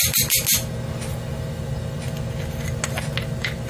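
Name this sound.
shotgun shell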